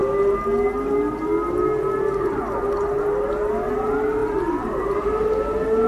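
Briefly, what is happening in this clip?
Dutch public warning siren test: a modulator siren sounds a held tone that climbs slowly in pitch, with repeated rising-and-falling wails sweeping over it.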